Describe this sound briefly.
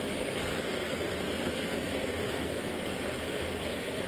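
BAC Jet Provost's single Viper turbojet running steadily, heard inside the cockpit as a constant dense rush of engine and air noise. A faint steady hum comes and goes in it.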